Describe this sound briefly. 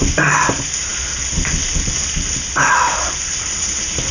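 Small kitchen knife scraping curls off a block of dark chocolate on a wooden cutting board: faint scrapes and clicks over a steady background hiss.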